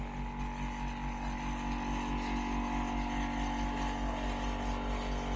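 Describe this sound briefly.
Electric furnace lining vibrator running inside the steel former, a loud steady mechanical hum with a fast pulsing beat as it shakes the former to compact the dry refractory ramming mass.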